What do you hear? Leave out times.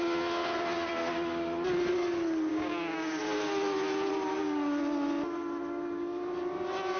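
Superbike racing motorcycles' engines at speed, one bike after another, the engine pitch gliding up and down through the gears and shifting again with each new bike.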